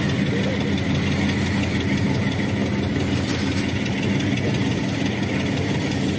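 Steady low drone of freight-train diesel locomotives, a pair of GE U20Cs, pulling under load, mixed with the rumble of loaded hopper cars rolling slowly past.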